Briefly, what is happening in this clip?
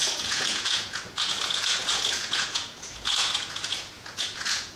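Rapid clicking and clacking of a plastic 3x3 speed cube's layers being turned during a speedsolve.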